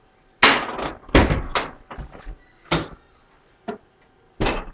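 Sharp knocks and clatters of things being handled and set down on a kitchen counter, about six over five seconds, each one short.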